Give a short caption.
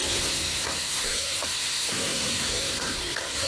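Sliced shiitake mushrooms and minced garlic sizzling in hot oil in an iron wok as they are stir-fried, with a metal spatula clicking and scraping against the pan several times.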